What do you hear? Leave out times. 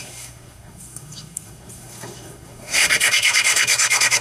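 A flex-shaft rotary tool drilling a small silver plate.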